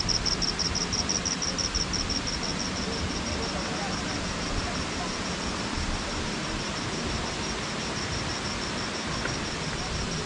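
An insect chirping in a rapid, even trill of high pulses. It fades over the first few seconds and then goes on faintly over a steady outdoor hiss.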